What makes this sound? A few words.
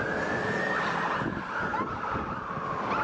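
siren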